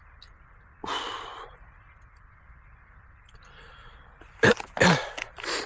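A man's sharp breaths while eating very spicy food: one long exhale about a second in, then three short loud bursts of breath near the end.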